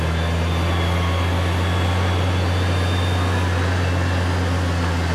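Steady, loud mechanical drone of a winch recovery of a Toyota Land Cruiser stuck in mud, the machinery held at an even pitch throughout.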